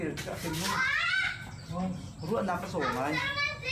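A man talking, with children's high voices calling and playing in the background.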